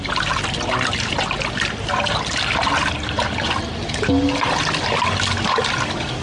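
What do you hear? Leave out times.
Water splashing and sloshing in a metal basin as a whole raw chicken is rubbed and washed by hand.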